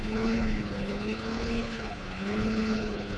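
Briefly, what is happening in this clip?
Snowmobile engine running under throttle while riding in deep snow.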